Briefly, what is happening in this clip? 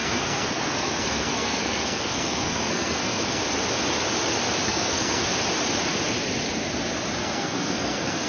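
River in flood rushing white through the arched sluice openings of a weir and down a fast stream channel: a steady rush of turbulent water whose tone shifts abruptly a few times.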